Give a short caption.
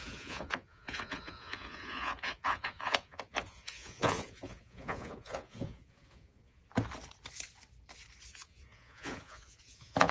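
Paper being handled and shuffled on a craft table.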